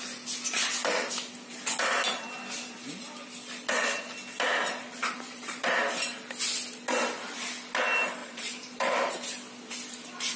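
Heavy kitchen knife chopping softshell turtle meat on a chopping board: about nine sharp chops at roughly one a second, some with a brief metallic ring from the blade.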